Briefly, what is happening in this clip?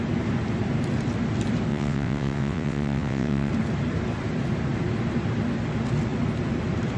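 Laminar flow hood blower running, a steady even rush of air. Faint paper-towel rustles come now and then as plastic grain bags are wiped down.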